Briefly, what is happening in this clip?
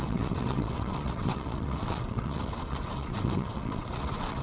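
Wind buffeting the microphone of a handlebar-mounted GoPro on a moving bicycle, with low rumble from the ride over the pavement.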